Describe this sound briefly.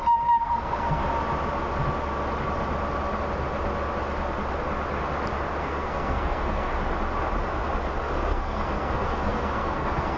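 FS Gr 625 steam locomotive hauling a train of coaches along the line, a steady continuous running noise of locomotive and wheels on the rails.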